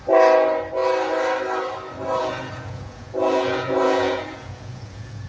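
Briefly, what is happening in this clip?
Multi-tone horn of a CN freight diesel locomotive sounding in separate blasts as the train approaches and passes.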